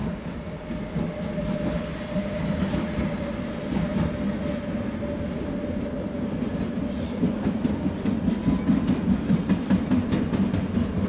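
A train passing on the track, a steady rumble with a faint hum at first, then from about halfway through its wheels clatter over the rail joints in a fast, even rhythm of about three to four clicks a second.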